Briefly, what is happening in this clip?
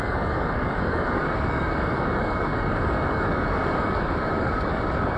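Airflow rushing over the onboard camera of a small electric FPV plane in fast flight, with the thin, steady whine of its Brotherhobby Avenger 2808 brushless motor and 8-inch propeller.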